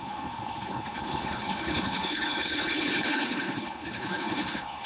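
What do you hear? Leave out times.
A wood lathe's motor runs with a steady hum while a hand-held turning chisel cuts into the spinning bamboo blank.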